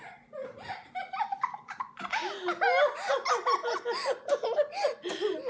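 A woman laughing in rapid fits, the laughter growing louder about two seconds in.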